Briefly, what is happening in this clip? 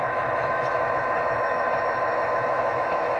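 Onboard sound decoder of an HO-scale Athearn Genesis GP39X model diesel locomotive playing its diesel running sounds through the model's small speaker as it runs: a steady drone with a thin, steady whine.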